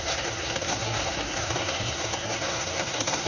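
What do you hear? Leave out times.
Electric hand mixer running at a steady speed, its beaters whipping powdered whipped-topping mix and cold milk in a glass bowl.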